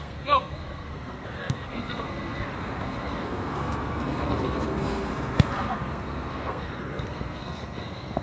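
Football being kicked on an artificial-turf pitch: two sharp ball strikes, one about two seconds in and a louder one near the six-second mark. A player's short shout comes about half a second in, over a noisy background that swells in the middle.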